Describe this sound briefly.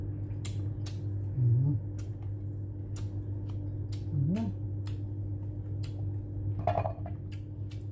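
Close-up eating sounds: many short sharp clicks of chewing and mouth noises, with fingers picking rice off a plate, over a steady low electrical hum.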